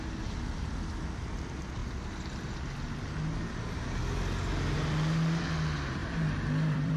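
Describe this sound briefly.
Motorway traffic: cars passing with a steady rumble of tyres and engines.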